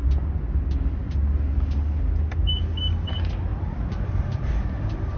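Three short high beeps from a 2021 Infiniti QX50's power liftgate, the warning as the tailgate starts to close, then the hum of the liftgate's electric motor. A steady low rumble runs underneath.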